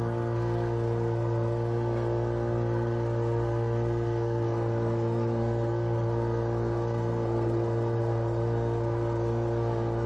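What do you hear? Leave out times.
1947 Johnson TD-20 5 hp two-cylinder two-stroke outboard motor running under way at a steady throttle, its pitch holding constant.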